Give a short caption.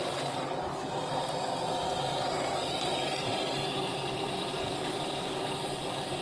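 Handheld gas blowtorch running with a steady, unbroken flame noise.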